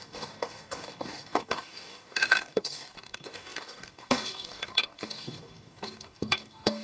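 A utensil clinking and scraping in a stainless steel mixing bowl as cooked snails are tossed and tipped out onto a plate, in irregular sharp knocks. In the second half, several knocks leave the metal bowl ringing briefly.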